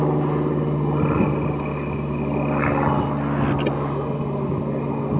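Small single-engine propeller plane flying over, its engine a steady drone.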